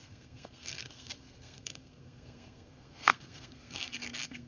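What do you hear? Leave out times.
Rustling and handling of a small quilted leather zip wallet and its box, cloth dust bag and paper packaging, with two sharp clicks.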